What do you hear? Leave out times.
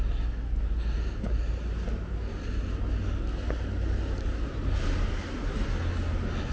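A bus passes on the street.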